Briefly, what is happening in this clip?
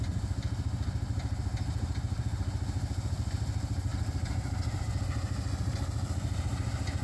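New Holland TR86 combine harvesting soybeans: its engine runs steadily under load along with the working header and threshing machinery.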